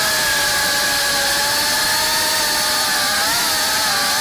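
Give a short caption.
FPV quadcopter's brushless motors and propellers whining loudly as it flies, heard close up from the onboard camera.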